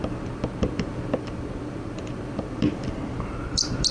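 Scattered light clicks and taps of a screwdriver and small parts on an open laptop's plastic and metal chassis while its motherboard screws are taken out. The sharpest click comes about three seconds in, followed near the end by a quick run of brighter clicks.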